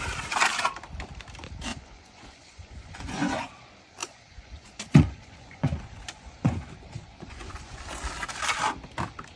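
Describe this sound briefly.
Irregular scraping and knocking from stack-stone veneer work as stones and mortar are handled.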